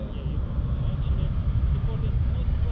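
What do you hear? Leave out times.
Airflow buffeting the microphone of a selfie-stick camera on a paraglider in flight, a steady low rumble, with faint voices showing through now and then.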